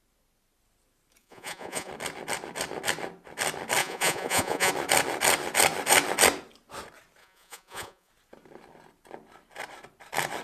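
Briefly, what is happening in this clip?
Hand backsaw cutting through a wooden board: three runs of quick, regular back-and-forth strokes with short pauses between them.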